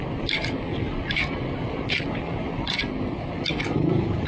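Bicycle riding over a concrete road: a sharp click repeats a little more than once a second over the low rumble of the tyres. The rumble swells near the end.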